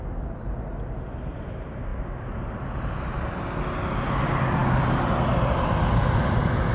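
Airbus A320's twin IAE V2500 turbofan engines at takeoff thrust as the jet climbs away: a broad jet roar that swells louder from about two and a half seconds in and stays strong to the end.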